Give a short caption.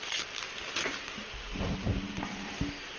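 Trading cards and a foil booster pack wrapper being handled.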